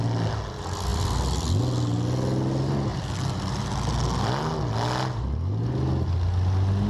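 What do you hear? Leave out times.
Demolition derby car engine heard from on board, revved hard over and over.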